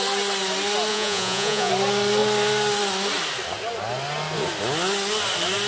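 Chainsaws running in the woods, more than one at once: a steady held engine note with other saws' pitch swooping up and down again and again as they are revved, felling trees.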